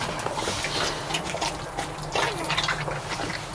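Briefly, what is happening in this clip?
Mother dog licking and nibbling at her newborn puppies just after whelping: irregular wet licking and mouth clicks, with a few short squeaks.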